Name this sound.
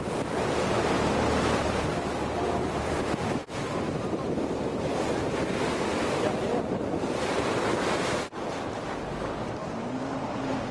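wind noise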